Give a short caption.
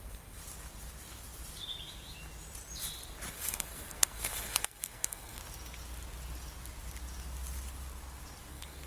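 Footsteps and rustling on a mossy forest floor.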